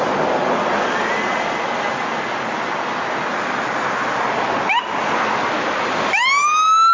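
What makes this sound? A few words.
siren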